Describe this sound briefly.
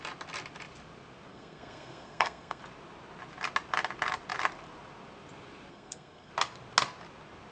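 Small screwdriver clicking and tapping on screws and on the plastic bottom case of a Dell Inspiron 1525 laptop as its screws are taken out. The clicks are sharp and irregular, some single and some in quick clusters.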